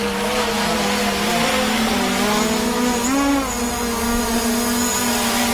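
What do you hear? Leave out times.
DJI Mavic Pro quadcopter on its original standard propellers hovering close overhead: a steady, higher-pitched propeller whine.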